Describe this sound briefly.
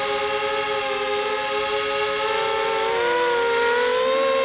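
QAV250 quadcopter's four 2204 2300Kv brushless motors spinning 5x3 propellers in flight: a loud, steady whine of several tones together.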